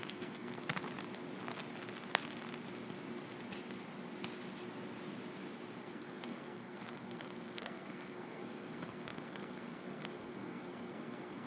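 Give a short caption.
Dried peel-off face mask being slowly peeled from the skin close to the microphone: faint sticky crackling and tearing, with scattered sharp clicks.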